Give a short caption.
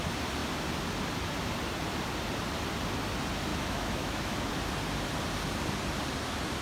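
Steady monsoon rain falling on forest, an even, unbroken hiss.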